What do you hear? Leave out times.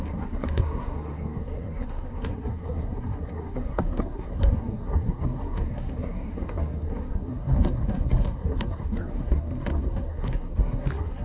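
Mountain bike riding over a rough dirt path: a steady low rumble of wind on the microphone and tyres on the ground, with frequent clicks and rattles from the bike over bumps.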